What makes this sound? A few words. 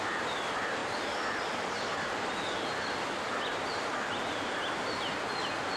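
stream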